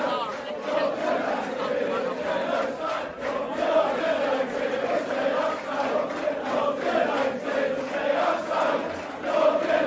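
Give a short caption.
A large crowd of football supporters chanting together in unison, without a break.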